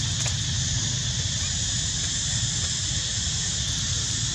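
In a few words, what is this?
insects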